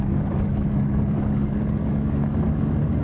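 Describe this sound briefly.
Car engine and road noise heard from inside the cabin while driving: a steady drone with a low hum.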